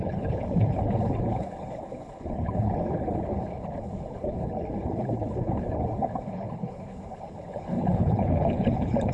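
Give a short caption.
Muffled underwater bubbling and rushing of air escaping from surface-supplied diving helmets, rising and falling in uneven surges.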